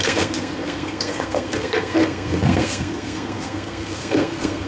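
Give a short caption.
Scattered light clicks, taps and rustles of hand handling as spice powder is added to raw chicken legs in a plastic bowl.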